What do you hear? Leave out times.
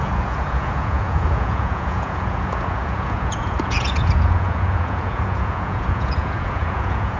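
Tennis rally on a hard court: scattered sharp pops of rackets striking the ball and the ball bouncing, a few at a time, with some short high squeaks. A steady low rumble of outdoor background noise runs underneath.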